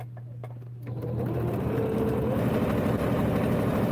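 Electric sewing machine running, stitching a seam through pieced quilt blocks. A few light clicks come first, then the machine starts about a second in and runs steadily.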